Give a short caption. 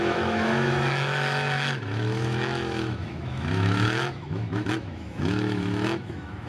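Monster truck engine revving hard and easing off over and over as the truck drives and turns in loose sand, its pitch rising and falling repeatedly.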